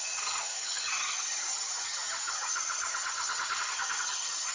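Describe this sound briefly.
Forest ambience.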